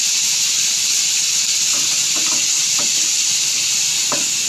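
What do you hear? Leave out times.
Diced beetroot frying dry in oil and spices in a metal kadai on a gas stove, a steady sizzle. A few light clicks of a metal spoon against the pan come through it.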